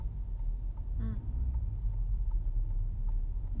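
Steady low road and engine rumble inside a moving Toyota car's cabin, with faint regular ticking.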